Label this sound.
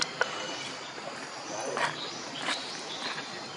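insects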